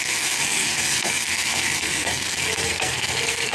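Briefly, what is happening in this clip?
Crumbled fish and onion frying with a steady sizzle in a pan while a steel spoon stirs and breaks them up, its edge clicking and scraping against the pan now and then.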